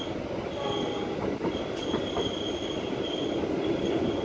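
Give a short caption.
Train running, heard from aboard with a steady rumble of wheels on rail.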